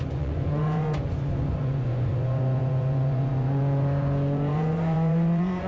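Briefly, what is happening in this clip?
A Ford folkrace car's engine, heard from inside the cabin, pulling hard on a dirt track.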